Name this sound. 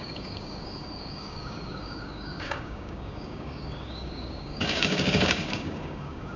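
sewing machine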